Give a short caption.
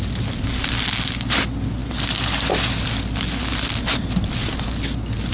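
Foam-bead slime (floam) being stretched, pulled apart and squeezed by hand, giving a run of soft crackles and rustling from the packed polystyrene beads. With so many beads mixed in it is not really crunchy but drizzly, like cloud cream.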